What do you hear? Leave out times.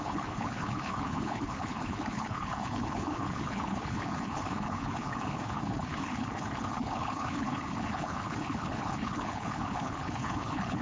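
Stream water rushing over rocks: a steady, unbroken wash of water noise.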